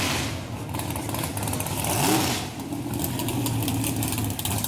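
Open-exhaust drag racing car's engine running at low speed as it rolls past, with one quick throttle blip about two seconds in.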